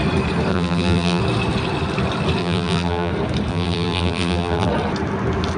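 Egg frying in hot oil in a nonstick pan, a steady sizzle with fine crackling and spattering, over a constant kitchen rumble.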